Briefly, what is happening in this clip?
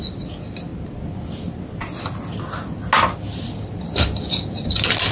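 Small clicks and knocks of a tripod stand being handled and set up for a ring light.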